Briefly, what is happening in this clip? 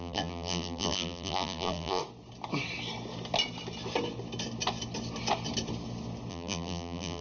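Rust-seized rear brake drum on a 1997 Chevy Astro van clinking and scraping as it is worked back and forth by hand and pried at, the rust still holding it on the hub. Irregular light metallic clinks.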